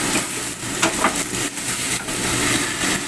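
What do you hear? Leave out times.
Bok choy stir-frying in a hot oiled pan, sizzling steadily, while a metal slotted spatula stirs and scrapes it, knocking against the pan with irregular clicks.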